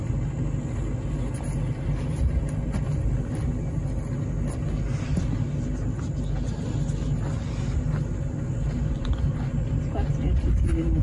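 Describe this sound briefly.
A steady low rumble with no clear pitch, of the kind an idling vehicle engine or wind makes, with a few faint brief sounds over it.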